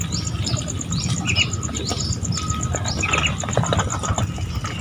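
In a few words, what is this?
rooster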